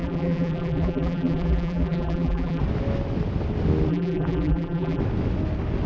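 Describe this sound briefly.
Ford Fiesta ST driving along at a steady speed: a steady rush of road and wind noise, with wind buffeting the microphone.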